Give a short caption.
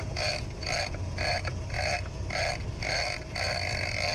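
Shimano Tiagra 130 lever-drag reel being cranked.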